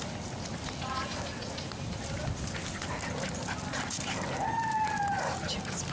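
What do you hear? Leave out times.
Jack Russell Terriers whining.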